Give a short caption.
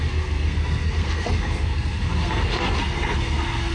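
Heavy diesel machinery running steadily at idle, a low even drone, with a few short knocks.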